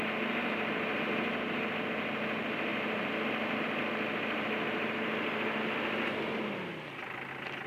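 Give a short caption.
Komatsu WB140-2N backhoe loader's diesel engine running steadily at raised revs.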